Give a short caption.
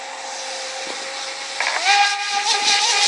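Brushless electric motor of a Musculus RC speed boat running flat out across the water, a high whine with a hiss of spray.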